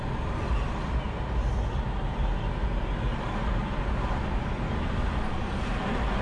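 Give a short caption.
Steady road noise of a car driving through city traffic, with a low rumble throughout.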